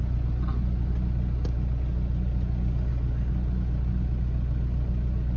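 A low, steady engine drone, with a faint click about one and a half seconds in.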